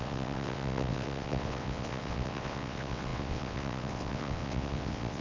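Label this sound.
ambience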